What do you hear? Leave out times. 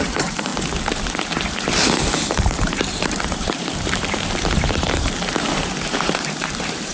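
Rain falling, with many sharp, irregular drop ticks close by over a steady hiss, and low wind rumble on the microphone.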